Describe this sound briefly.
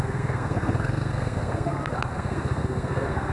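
Low, steady hum of idling motorbike engines under the chatter of a waiting crowd.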